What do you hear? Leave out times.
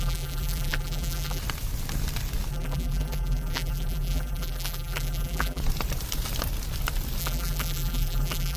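Wood bonfire crackling: a steady low rumble with many irregular sharp pops and snaps.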